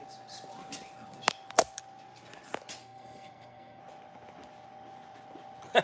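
Handling noise from a camera being picked up and moved: a few sharp knocks and clicks between about one and two and a half seconds in, over a steady faint hum.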